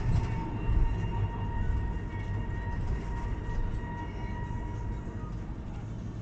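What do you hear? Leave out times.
Irisbus Cristalis ETB 18 trolleybus under way, heard from inside: a steady whine from the electric drive over road and body noise.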